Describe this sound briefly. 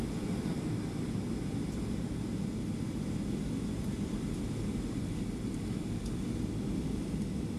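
Steady cabin noise of a Boeing 737 airliner in flight, engine and airflow heard from inside the cabin as an even, low rumble that does not change.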